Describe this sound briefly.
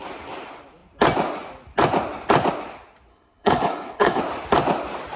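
Pistol shots fired in quick pairs and short strings, about thirty in all with brief pauses between strings, as a competitor shoots a course of fire at targets.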